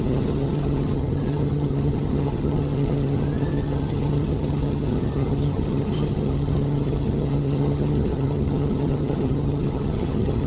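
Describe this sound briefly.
Sri Lanka Railways Class M4 Canadian-built diesel locomotive running steadily under way, heard from the front of the engine: a constant loud engine drone mixed with wheel and rail noise.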